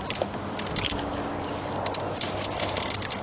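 Handling noise in a canoe: a short rustle at the start, then scattered light clicks and taps.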